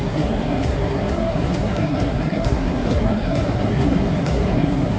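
Euroduplex TGV high-speed train running, a steady rumble with a low hum and faint regular ticks about twice a second.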